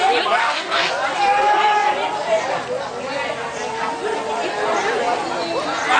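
Many people talking at once: overlapping crowd chatter with no single clear voice.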